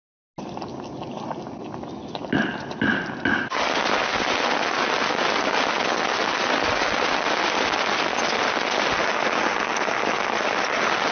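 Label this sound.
rain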